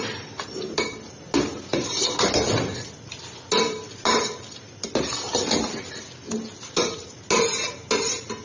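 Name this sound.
spoon in pot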